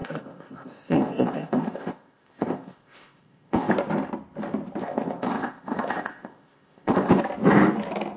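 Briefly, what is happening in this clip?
Plastic drink bottles clattering, crinkling and knocking against a plywood frame as a husky puppy noses and bites them, spinning them on their wooden dowel. The noise comes in several irregular bouts.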